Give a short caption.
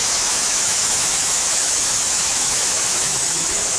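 Rushing mountain stream: a loud, steady, even hiss of water flowing over rocks.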